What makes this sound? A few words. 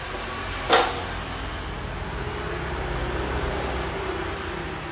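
chop saw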